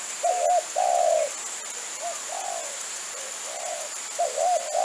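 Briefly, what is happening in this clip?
Spotted dove cooing over and over in short repeated coo phrases.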